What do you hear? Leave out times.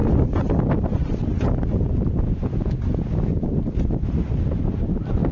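Wind buffeting the microphone: a loud, low rumble that surges and eases in gusts.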